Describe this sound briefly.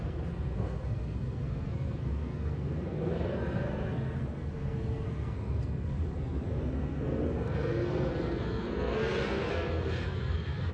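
Ford Mustangs driving past one after another over a steady low engine rumble, with four passes swelling up and fading.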